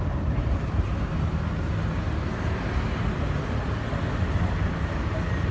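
Steady low rumble of an Airbus A320neo's CFM LEAP-1A turbofan engines as the airliner passes high overhead.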